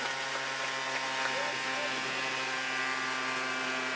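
Yamaha Aerox scooter's 50 cc two-stroke engine idling on the dyno, a steady drone that holds one pitch throughout.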